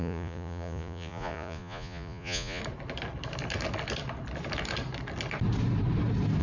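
Ice cubes clinking against the glass as an iced matcha latte is stirred with a straw: a run of light, quick clicks. A little before the end a louder low, steady rumble of room noise comes in.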